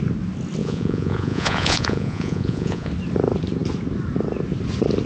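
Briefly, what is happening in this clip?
Domestic cat purring steadily while being petted.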